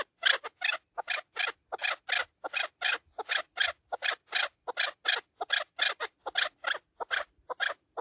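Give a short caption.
Chukar partridge calling a long, unbroken series of rapid, evenly spaced chuk notes.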